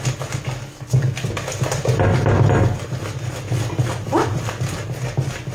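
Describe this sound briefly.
Hand whisk beating crêpe batter in a mixing bowl as milk is worked into the flour, a fast steady ticking of the wires against the bowl.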